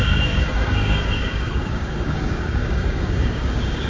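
Steady low rumble of street traffic, with a faint high steady tone that fades out about two seconds in.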